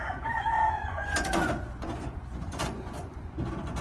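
A rooster crowing once, a call of about a second and a half that drops in pitch at the end. A few sharp clicks follow.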